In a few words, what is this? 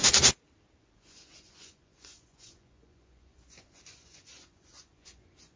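file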